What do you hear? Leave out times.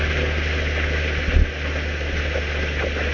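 Mazda MX-5 990S's 1.5-litre four-cylinder engine running at a steady cruise with the top down, under a strong low rumble of road and wind noise, with a few brief thumps.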